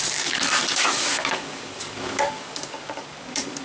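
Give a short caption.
Paper backing being peeled off a sticker, with crackling and tearing.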